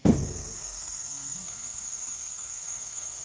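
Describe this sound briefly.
Richpeace large-format automatic sewing machine working. After a short quiet moment and a knock, a steady low motor hum plays.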